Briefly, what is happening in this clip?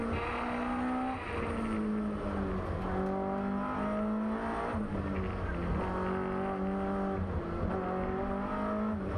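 BMW M3 E30 Group A rally car's four-cylinder engine heard from inside the cockpit, driven hard: it revs up repeatedly, with sharp drops in pitch at each gear change and falls and blips on braking, over a steady road and drivetrain rumble.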